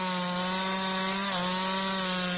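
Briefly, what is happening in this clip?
Maestro MT6500L two-stroke chainsaw at full throttle crosscutting a teak log, its engine pitch dipping briefly several times as the chain bites.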